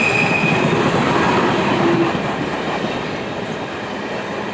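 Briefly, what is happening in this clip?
Coal cars of a long CP freight train rolling past, with the steady rumble and clatter of steel wheels on the rails.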